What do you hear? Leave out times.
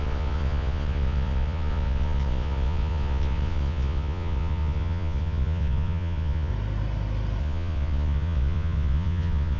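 Thaco Forland truck's diesel engine pulling hard and steadily as the log-laden truck crawls up a steep dirt track.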